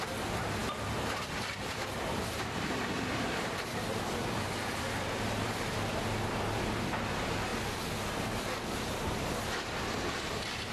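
Steady rushing hiss of a fire hose stream spraying and splashing against a storefront, over a steady low engine hum.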